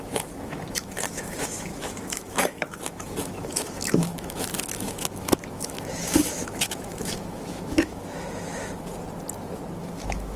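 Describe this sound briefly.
Close-miked crunching and chewing of crisp fresh lettuce leaves and spicy green papaya salad.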